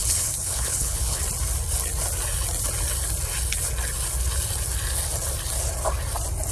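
A hand rubbing the spent florets off a ripe sunflower head over its seeds: a steady rustling.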